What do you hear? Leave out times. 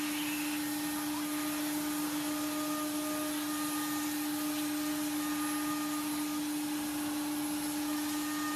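CNC router spindle running steadily at high speed while routing grooves into an MDF board, a constant high hum over the rush of dust extraction.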